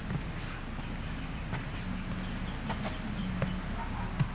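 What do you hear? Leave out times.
Evening insects trilling steadily on one unbroken high note, with scattered footsteps.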